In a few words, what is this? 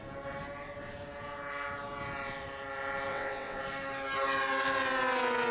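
model aircraft engine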